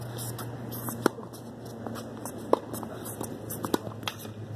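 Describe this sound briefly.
Tennis rally on a hard court.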